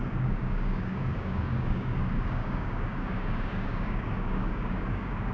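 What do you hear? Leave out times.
Steady outdoor ambience: a low rumble under an even hiss.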